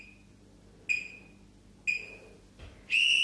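Workout interval timer counting down: three short beeps about a second apart, then one longer, louder beep near the end signalling the end of the hold.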